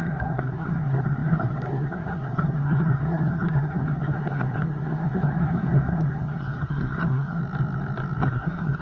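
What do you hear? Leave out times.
Steady rumble of a fat bike being ridden, with scattered clicks and knocks throughout.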